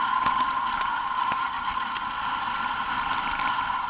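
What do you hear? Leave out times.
Kart-cross racing buggy's engine heard onboard, running hard at a steady high pitch, with scattered sharp knocks and rattles.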